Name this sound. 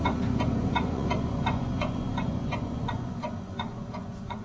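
clock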